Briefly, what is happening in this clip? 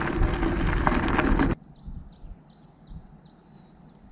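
Bicycle tyres rolling over a loose gravel forest road, with a steady crunching rush, small rattles and wind on a bike-mounted camera.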